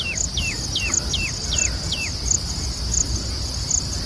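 Insects chirping in a steady high-pitched chorus with an even pulse. Over it a bird calls a quick run of short falling whistles, about three a second, which stops a little over two seconds in.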